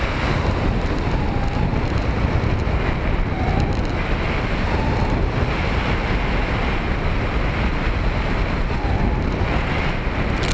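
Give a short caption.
Wind rush and the steady whine of a Bixler 2 RC plane's electric motor and pusher propeller, heard through the onboard key-fob camera's microphone, with the motor note dipping a few times as the throttle eases.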